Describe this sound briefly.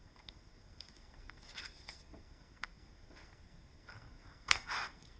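Plastic scraper card dragged over a metal nail stamping plate to scrape off excess polish.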